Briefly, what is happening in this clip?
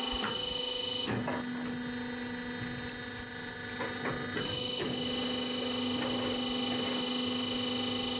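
Copper motor-stator recycling machine running.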